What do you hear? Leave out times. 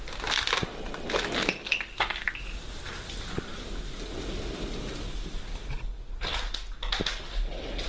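Footsteps crunching over debris and grit in irregular steps, with scattered sharp clicks.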